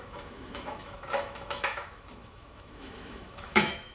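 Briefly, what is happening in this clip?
Metal parts of a 1908 Testophone brass bulb horn clinking and knocking as they are handled and fitted together.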